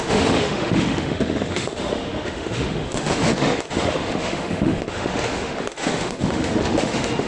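Diwali firecrackers going off all around: a constant crackle of many distant bursts, with sharper single bangs about once a second.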